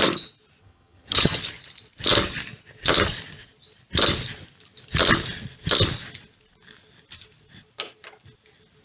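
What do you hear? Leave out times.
Small nitro glow engine of a 1/8-scale RC monster truck being cranked after a low-speed needle adjustment: about seven short sputtering bursts that die out.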